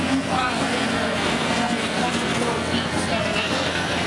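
Diesel engines running steadily, with people's voices talking over them.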